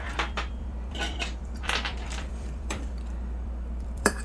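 A metal fork clinking and scraping against a stainless steel bowl while cutting cake, a few scattered clinks with the sharpest two near the end, over a steady low hum.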